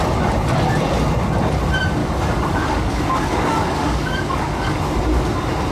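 Running noise inside an Argo Cheribon economy-class train coach on the move: a steady rumble of wheels on the track, with a few faint short squeaks scattered through.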